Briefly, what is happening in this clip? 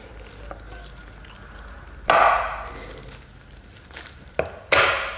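Steel parts of a ZF 6HP26 transmission's A-clutch drum and planetary gear set clinking and rattling as they are handled and fitted together.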